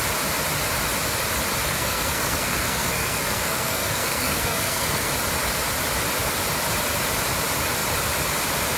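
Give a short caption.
Steady rushing of a wide, low curtain waterfall: many thin streams of spring water spilling down a rock wall into a pool, an even splashing noise that does not change.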